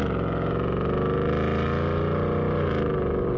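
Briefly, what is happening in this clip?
Ford 5.0-litre Coyote V8 of a 2018 F-150 heard at the tailpipes through a Borla ATAK exhaust while driving. It holds a steady cruising drone.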